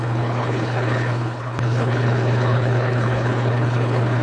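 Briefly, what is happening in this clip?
Ventilation system's exhaust fan running with a loud, steady low hum.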